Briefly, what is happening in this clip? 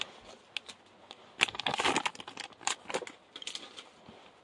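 Foil wrapper of a Yu-Gi-Oh Lightning Overdrive booster pack being torn open and crinkled by hand.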